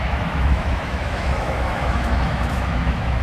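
Steady low rumble with a light hiss of outdoor background noise.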